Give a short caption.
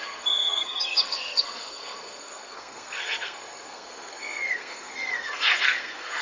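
Mixed bird chorus: many short chirps and calls from several birds, with a few fast trills and some short rising whistles, over a steady soft background of outdoor ambience.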